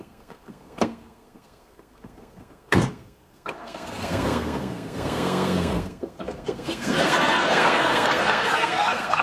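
A car engine in trouble: a sharp bang, then the engine's pitch rises and falls twice, followed by loud steady noise.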